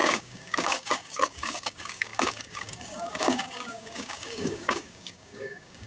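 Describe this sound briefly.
Lumps of dry sand crushed and crumbled by hand over a basin of muddy water: gritty crunches and the splash and patter of falling pieces, coming irregularly many times.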